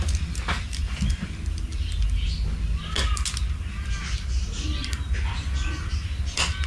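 Sharp clicks and snaps of a hand wire stripper working the end of a wire, a few in the middle and a louder cluster near the end, over a steady low hum. Birds call in the background.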